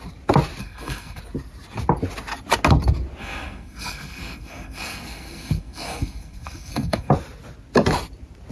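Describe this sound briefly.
Irregular taps, scratches and knocks of a cat pawing into the holes of an empty cardboard tissue box and bumping the box about, with short flurries and pauses between them.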